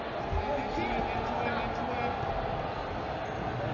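Hall ambience of a busy wrestling gym: voices of spectators and coaches, with low thuds of bodies and knees hitting the foam mat as the wrestlers scramble.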